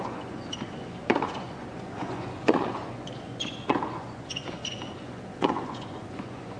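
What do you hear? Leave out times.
Tennis ball hit back and forth in a long baseline rally on a hard court.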